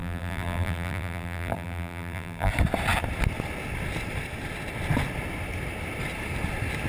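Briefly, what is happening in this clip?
Surf breaking and washing over jetty rocks, a steady rush of water.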